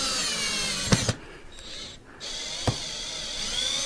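Cordless drill driving self-tapping screws through a plastic marker light housing into a camper's sidewall. The motor whines in two runs with a short pause between them, and there are sharp clicks.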